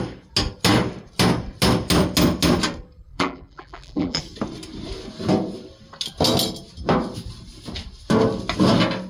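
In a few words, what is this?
knocking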